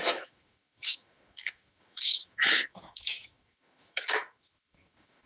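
Cigar cutters snipping the caps off cigars: a string of short, sharp snips and clicks, about six over three seconds.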